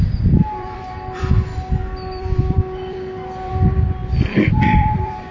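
Strong wind gusting on the phone's microphone, with a distant horn holding a steady chord for about four seconds, breaking off briefly and sounding again near the end. A few faint bird chirps.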